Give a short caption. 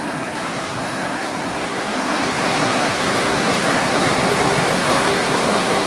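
Ocean surf breaking and washing up a beach.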